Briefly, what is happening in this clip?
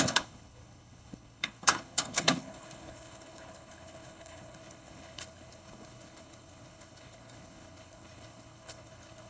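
Philips FC920 cassette deck's transport mechanism clicking and clunking as its buttons are pressed and the mechanism engages.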